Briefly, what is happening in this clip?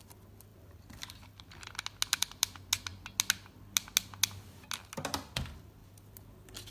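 Hands handling a foamiran flower on a metal snap hair clip.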